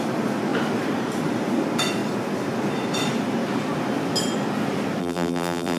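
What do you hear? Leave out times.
Steady restaurant background noise, a low even rumble, with several light ringing clinks of tableware.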